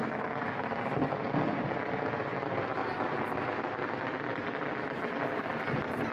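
Dense, continuous rumble and crackle of many firecrackers and fireworks going off across a town, with no single bang standing out.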